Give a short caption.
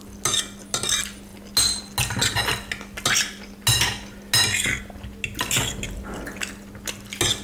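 Metal forks clinking and scraping on plates as chow mein noodles are twirled and eaten.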